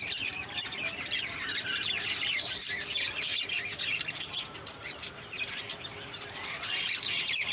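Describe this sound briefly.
A flock of lovebirds chattering: many rapid, high-pitched chirps and squawks overlapping without a break.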